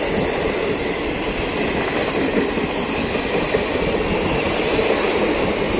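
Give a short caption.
Passenger coaches of an Indian Railways express running through a station at speed without stopping, with the steady rumble and rattle of wheels on the rails.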